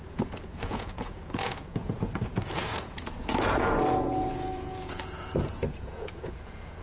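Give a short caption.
The sealed plastic lid of a JITA 100Ah LiFePO4 battery case being pried off with a metal pry tool: scattered clicks, scrapes and knocks.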